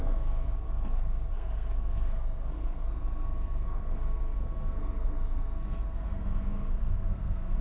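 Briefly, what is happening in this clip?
Car engine idling, heard from inside the cabin as a steady low rumble.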